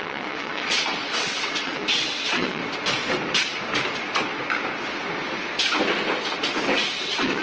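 Semi-automatic preformed-bag sanitary napkin packaging machine running, a steady mechanical noise broken by irregular sharp clacks and knocks from its moving parts as packs are pushed into bags.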